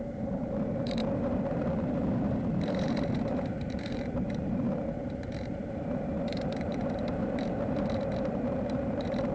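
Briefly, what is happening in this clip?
A radio-controlled model airplane in flight, heard from its on-board camera: the motor and propeller drone steadily while wind rushes over the microphone. A thin high whine rises and fades several times.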